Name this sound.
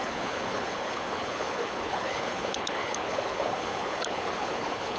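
pond ambience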